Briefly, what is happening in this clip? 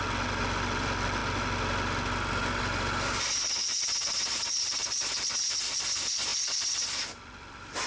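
Car engine idling steadily.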